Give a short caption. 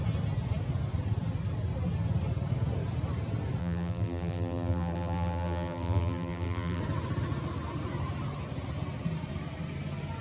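Steady low rumbling background noise with indistinct voices in it.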